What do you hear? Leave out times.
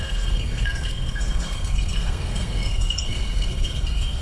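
Small metal bells tinkling irregularly in short ringing notes at several pitches, over a steady low rumble.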